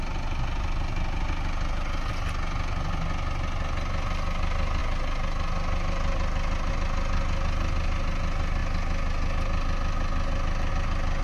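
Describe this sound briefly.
Mahindra Arjun Novo 605 DI-i 4WD tractor's four-cylinder diesel engine running steadily at low revs as the tractor creeps down an embankment, growing gradually louder as it comes closer.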